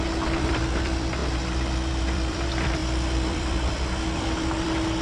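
Heavy earthmoving equipment running steadily: a constant low engine rumble with a steady whine above it.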